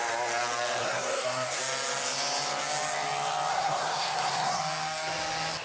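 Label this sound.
go-kart engine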